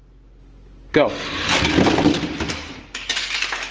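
Four die-cast Hot Wheels cars rolling down an orange plastic four-lane track, a rushing rattle that builds and fades over about a second and a half, then a run of sharp clacks near the end as they reach the end of the track.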